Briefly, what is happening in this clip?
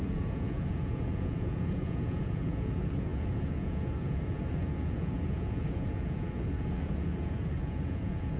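Steady low rumble of a jet airliner rolling along the ground, heard from inside the passenger cabin, with faint engine whines that slowly rise in pitch now and then.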